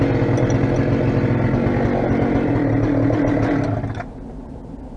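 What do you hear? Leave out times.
An engine revving, blipped down and up several times.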